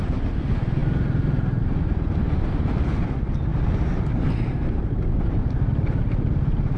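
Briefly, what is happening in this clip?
Royal Enfield Meteor 350's single-cylinder engine running steadily while the motorcycle is ridden.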